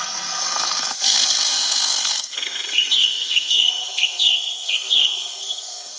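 Natural outdoor ambience: a steady hiss for about three seconds, then short, high chirps repeated roughly twice a second over a fainter hiss.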